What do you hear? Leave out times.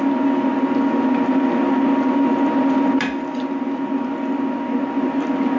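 Steady hum with a constant high whine, together with the bubbling of curry simmering in a pot on an induction cooktop. A few sharp clicks are heard as curry is served into a bowl.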